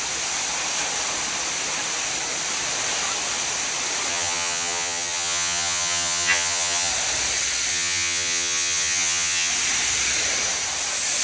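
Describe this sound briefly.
Steady rushing hiss of a waterfall.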